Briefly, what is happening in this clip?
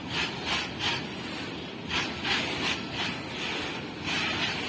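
Freight train of BTPN tank wagons rolling past close by: steady rumble and hiss of steel wheels on rail, with frequent clacks as the wheels pass over the track.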